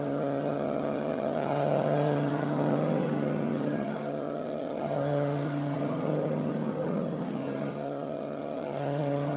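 Karcher K4 pressure washer running with a pitched hum that swells and dips unevenly every few seconds instead of holding steady. The narrator takes this uneven running as likely meaning the pressure washer is being starved of water.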